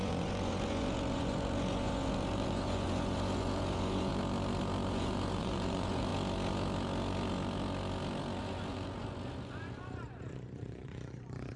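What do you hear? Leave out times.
Modified racing rice tractor's engine running flat out on a drag run.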